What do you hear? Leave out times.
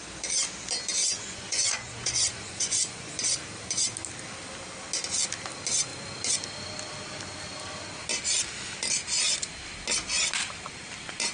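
A cleaver shaving strips off a lump of dough held on a metal bowl, for knife-cut noodles.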